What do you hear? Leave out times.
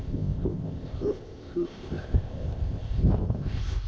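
Wind buffeting a body-worn action-camera microphone: a steady low rumble.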